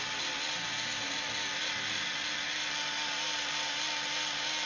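Countertop electric blender running at a steady speed, its motor giving a steady whine and hum over the churning of a thick batter in the jar.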